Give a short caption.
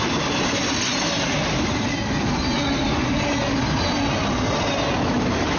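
Double-stack container train rolling past close by: a steady rumble and clatter of steel wheels on the rails.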